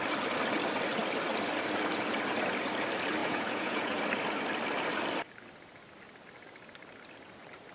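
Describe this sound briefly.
Small creek running open between snow and ice.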